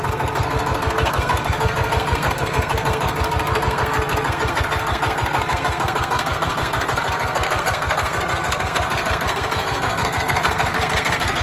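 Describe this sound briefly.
ZS195 single-cylinder, hand-start diesel engine running steadily with an even firing beat.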